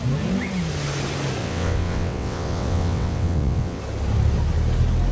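Mini convertible driving through deep floodwater at a ford: water rushing and splashing against the car's body and wheels. Its engine is heard under the water noise, rising in pitch and falling back about half a second in, then running steadily under load.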